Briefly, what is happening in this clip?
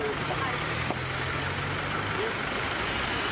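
Busy street traffic with car horns tooting and people's voices.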